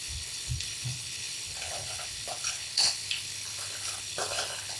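Spices frying quietly in hot oil in an aluminium pressure cooker: a soft steady sizzle with small scattered ticks. One sharp click comes about three seconds in.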